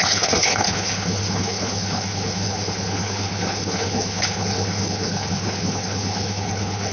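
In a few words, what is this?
frying pan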